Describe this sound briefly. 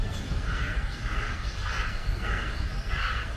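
Birds calling.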